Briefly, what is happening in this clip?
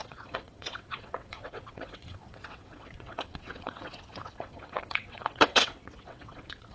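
Close-miked eating sounds: chewing and biting mouthfuls of rice and curry eaten by hand, a dense, irregular run of wet clicks and crunches.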